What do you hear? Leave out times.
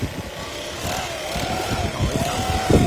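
Handheld petrol-engine blower running steadily.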